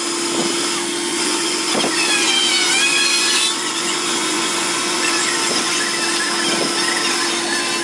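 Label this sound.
wood planer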